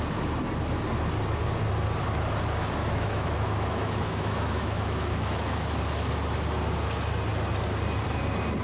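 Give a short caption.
A ship's engine running with a steady low hum, under the rush of choppy waves breaking against the hull and pier and wind on the microphone.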